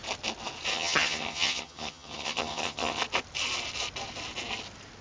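Irregular scraping and rubbing with clicks and stretches of hiss, from hands working on a punctured mountain-bike tyre and inner tube during a trailside repair.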